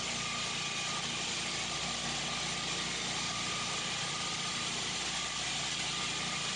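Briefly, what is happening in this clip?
Core Cut concrete-cutting saw unit running steadily, a loud, even mechanical drone with a hiss over it, cutting through concrete.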